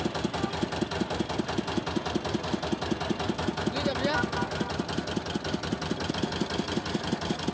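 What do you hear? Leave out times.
Small stationary engine driving a sugarcane juice crusher, running steadily with a rapid, even chugging knock.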